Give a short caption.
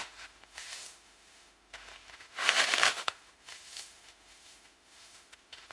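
Hands squeezing and crushing a baked block of floral foam coated in cornstarch.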